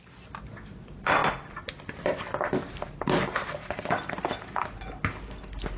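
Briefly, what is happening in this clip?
First, faint clicks of a metal spoon scraping dressing from a ceramic cup onto salad.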